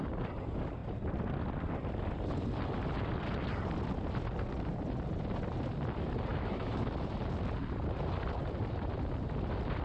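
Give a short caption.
Loud, steady wind noise on the microphone of a moving motorcycle, with the bike's engine and road noise mixed in underneath.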